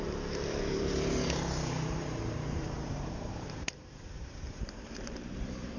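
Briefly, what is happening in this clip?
A high-pitched horn sounding in four short blasts.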